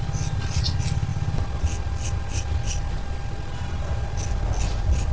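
Straight razor scraping through wet, coarse hair on a scalp in short strokes, several a second, in two runs with a pause between them, over a low steady hum.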